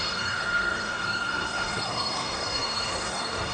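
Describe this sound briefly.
Rolls-Royce Pegasus turbofan of a Harrier jump jet running at high power.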